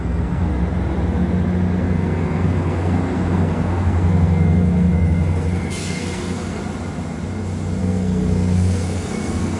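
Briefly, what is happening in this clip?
A Class 159 diesel multiple unit's underfloor diesel engines idle.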